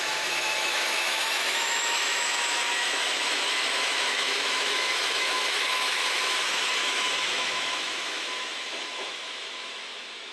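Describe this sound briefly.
Three-car KiHa 40-series diesel railcar train (a KiHa 40 and two KiHa 47s) pulling out of a station.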